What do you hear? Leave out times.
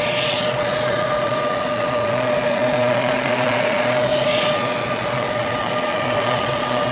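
Vacuum cleaner running steadily, with a brush nozzle on its hose drawn through a cat's fur.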